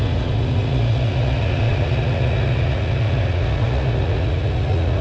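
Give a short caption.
Motorcycle engine running at a steady speed on the move: a constant low hum under an even rushing noise.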